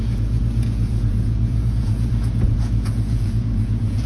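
Steady low mechanical hum of workshop background machinery, with one brief faint knock a little past halfway.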